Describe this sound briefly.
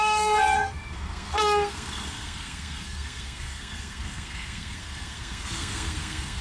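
TGV high-speed train sounding its horn in three blasts.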